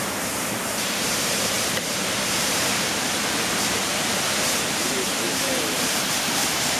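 Waterfall rushing steadily, with faint chatter of people mixed in.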